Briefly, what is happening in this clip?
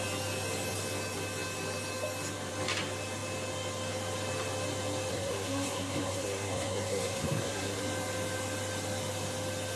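Taiyo jointer running steadily as a long board is fed across its cutterhead.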